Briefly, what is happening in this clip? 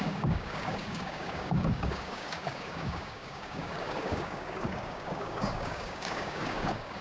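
Rushing spring-melt river water around a solo canoe, with irregular paddle splashes and knocks.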